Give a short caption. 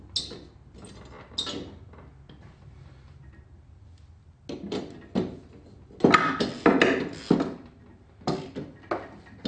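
Sharpened steel mower blades of a Honda HRX217 clinking and clattering against each other and the blade holder as they are fitted under the deck, with scattered sharp clicks.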